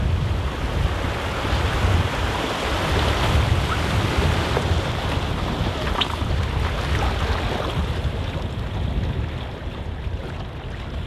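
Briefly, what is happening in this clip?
Rushing river water with wind buffeting the microphone.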